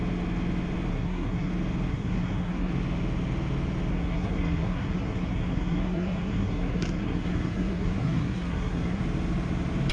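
John Deere 3046R compact tractor's three-cylinder diesel engine running steadily while snowblowing. About nine and a half seconds in, after a short click, the engine note shifts and a rushing hiss grows louder.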